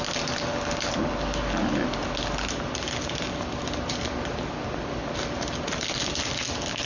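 Plastic chocolate-bar wrapper crinkling as it is opened and peeled back by hand, in scattered crackles that come thicker near the end.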